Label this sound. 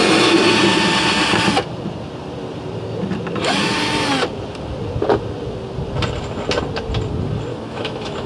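drill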